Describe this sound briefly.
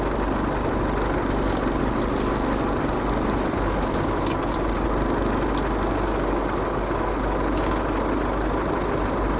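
Land Rover Defender 110's 300Tdi 2.5-litre four-cylinder turbodiesel running steadily, heard inside the cab while the vehicle descends a snowy track.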